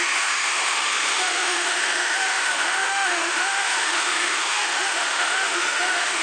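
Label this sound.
chainsaw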